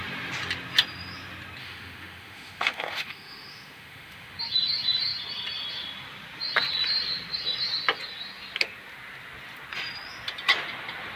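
Sharp metal clicks and taps as a brake shoe hold-down clip is pressed and worked into place on a rear drum brake backing plate, about nine clicks spread irregularly, the loudest near the end. Small birds chirp and twitter in the background.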